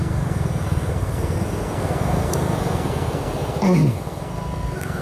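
A motor vehicle engine running steadily with a low, evenly pulsing rumble. About four seconds in, a short loud sound slides steeply down in pitch.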